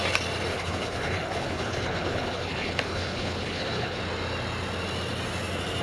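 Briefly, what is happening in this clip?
Battery-powered Trackmaster motorized toy trains running along plastic track, their small electric motors giving a steady high whine.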